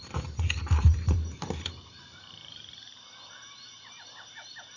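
A duck quacking in several rough bursts for about two seconds, then a steady backdrop of insects trilling with faint short chirps.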